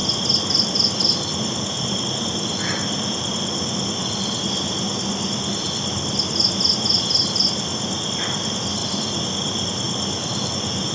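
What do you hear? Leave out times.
Crickets and other night insects trilling steadily at a high pitch.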